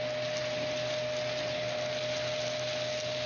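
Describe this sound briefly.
Vacuum cleaner running steadily with a constant high whine over a low motor hum.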